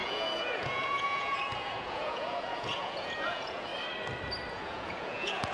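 A basketball being dribbled on a hardwood court, heard as a few faint bounces under the steady murmur of an arena crowd.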